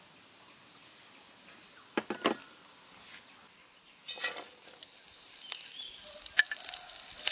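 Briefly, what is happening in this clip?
Long thin green chillies sizzling and crackling in hot oil in a steel wok, with a wooden spatula scraping and tapping against the pan as they are stirred.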